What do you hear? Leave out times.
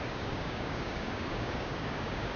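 Steady hiss of static and atmospheric noise from a Grundig S350DL shortwave receiver set to wide bandwidth and tuned to a CB channel on 27.028 MHz, with no station coming through.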